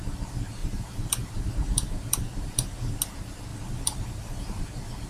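Light, sharp taps of a stylus on a pen tablet as the answer is hand-written, about seven clicks at irregular intervals over a low steady hum.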